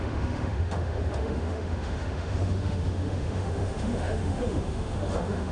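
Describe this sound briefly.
Street noise: the steady low rumble of vehicle engines running in traffic, with people talking indistinctly around.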